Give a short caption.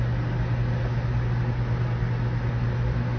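A steady low hum under a constant hiss: background room noise.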